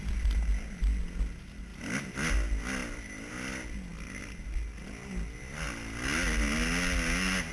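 Motocross bike engine revving up and down as it is ridden round a dirt track, picked up by a camera mounted on the bike, with heavy low buffeting on the microphone. Its longest, loudest rev comes near the end.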